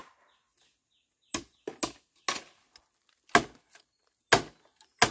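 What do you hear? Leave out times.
A blade chopping into bamboo culms.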